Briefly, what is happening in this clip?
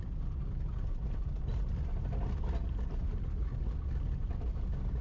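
Car driving: a steady low rumble of engine and road noise, with faint rattles, unchanging throughout.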